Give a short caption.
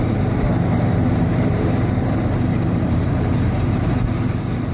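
Tractor engine under load together with a Gehl 400 forage harvester's cutterhead and blower running as it chops standing corn.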